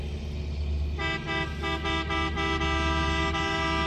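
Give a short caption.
Horn of a Norfolk Southern maintenance-of-way track machine sounded for the grade crossing. A brief toot ends just as the sound opens.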